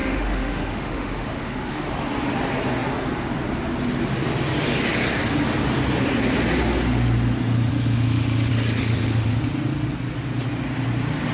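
Street traffic: a motor vehicle engine runs close by with a steady low hum, growing louder about six and a half seconds in, while passing cars add swells of hiss.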